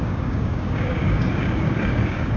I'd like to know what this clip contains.
Soundscapes > Indoors
AMBIENCE INTERIOR WIND NOISE WINDOW
Wind coming through a small gap in the window at night Recorder: Zoom F8 Microphones: Sennheiser 8050-8030 MS setup in a Cinela Zephyx suspension.
ambience, ambient, blow, field-recording, gasps, interior, storm, wind, window